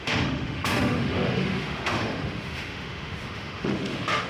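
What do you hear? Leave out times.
Wooden planks knocking against a truck's cargo box as they are pushed up its side.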